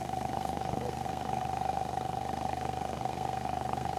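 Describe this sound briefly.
Steady electrical hum and hiss with a constant mid-pitched tone from the audio chain, running without its main microphone, whose battery has gone flat. A couple of faint clicks sound early on while another mic is being plugged in.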